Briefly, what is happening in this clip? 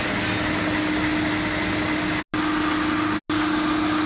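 Rotary tablet press for two-layer dishwasher tablets running: a steady motor hum under a dense, even mechanical clatter. The sound cuts out briefly several times.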